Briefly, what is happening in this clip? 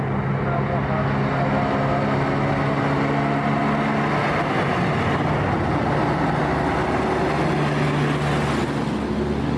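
A motor vehicle's engine running steadily with road noise.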